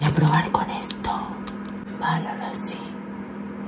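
A woman's soft whispering in a few short murmurs, over a steady low hum.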